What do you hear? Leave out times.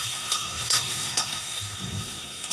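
Chunks of veal sizzling as they brown in a hot stainless-steel pot over a high gas flame, while a spoon stirs them, with sharp knocks of the spoon against the pot now and then.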